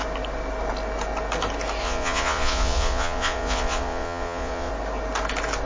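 Computer keyboard being typed on in a few short, irregular runs of keystrokes, entering a password, over a faint steady hum.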